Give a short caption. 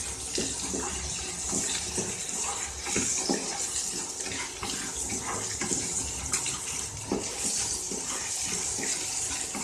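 Small onions, garlic and dried sundakkai frying in oil in a kadai: a steady sizzle, with the flat spatula scraping and knocking against the pan at irregular moments as they are stirred.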